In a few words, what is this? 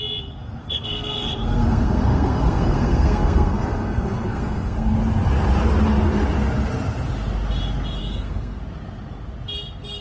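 truck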